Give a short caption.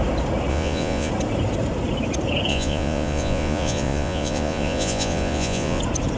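Metal hand tools clinking and rattling as a T-handle socket wrench and socket are turned on, and moved between, cylinder head bolts being loosened for head removal, with scattered sharp clicks throughout.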